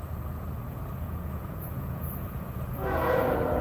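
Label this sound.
train horn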